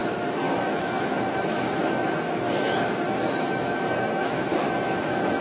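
Steady gym room noise, an even hum with a faint high tone running through it, and one brief light clink about two and a half seconds in.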